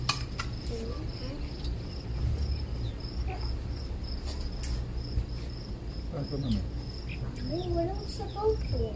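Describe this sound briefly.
Crickets chirping in a steady, high, pulsing trill, with cutlery and dishes clinking now and then.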